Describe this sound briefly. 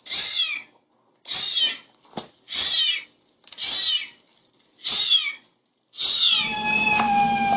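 Young kitten meowing over and over.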